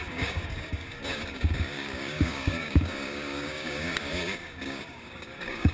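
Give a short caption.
Yamaha YZ250 two-stroke dirt bike engine being ridden hard.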